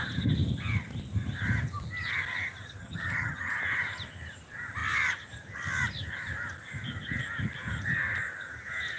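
Crows cawing over and over, their calls overlapping, with a brief low rumble at the very start.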